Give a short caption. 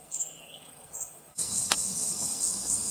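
Outdoor insect sound.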